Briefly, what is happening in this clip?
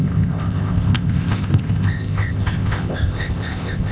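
Water lapping against a plastic kayak hull under a low, steady rumble, with faint quick ticking as a spinning reel is cranked through a retrieve.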